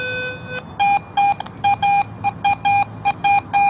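Garrett AT Pro metal detector's audio: a steady, lower-pitched tone that stops just under a second in, then a rapid string of short, higher-pitched beeps, about four a second, as the search coil sweeps back and forth over a target. The high beeps are the response to a quarter that reads around 85 and stands out among the iron trash signals around it.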